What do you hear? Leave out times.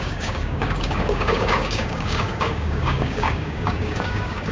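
Hands scrubbing coarse salt over the wet, scaled skin of a whole raw fish in a basin to clean it: a run of irregular gritty scrapes and small wet clicks.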